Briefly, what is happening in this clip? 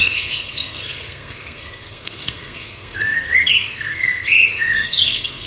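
Many small birds chirping at once in bursts of short, high calls, some sweeping upward, with a few sharp clicks.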